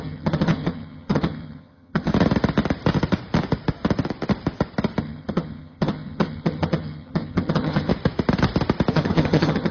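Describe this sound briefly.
Daylight fireworks going off in a continuous barrage of loud, rapid bangs, shells bursting overhead in quick succession.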